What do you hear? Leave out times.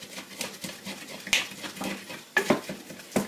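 Wooden pestle grinding fresh peppers, garlic and ginger in a grinding bowl.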